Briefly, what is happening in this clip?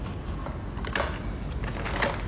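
Scattered clicks, knocks and rustles of a plastic-bodied cordless hammer drill being handled.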